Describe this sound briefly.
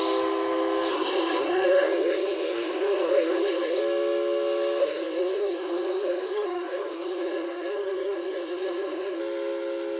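Steam locomotive's chime whistle, Tweetsie Railroad's narrow-gauge Engine 190, blowing one long chord of several tones.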